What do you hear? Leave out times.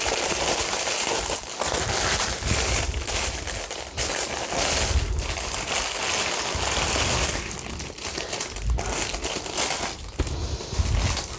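Small plastic zip-lock bags of diamond-painting drills crinkling and rustling as they are handled, with many small clicks.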